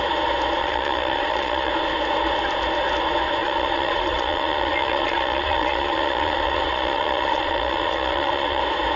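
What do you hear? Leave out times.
Aircraft engine running at a steady cruise-descent setting, heard as an even, unchanging drone inside the cockpit.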